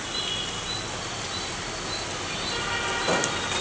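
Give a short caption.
Cauliflower pieces deep-frying in hot oil in a kadai: a steady sizzle.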